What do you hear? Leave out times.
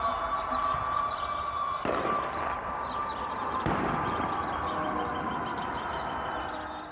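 Neighbourhood noise-making outdoors.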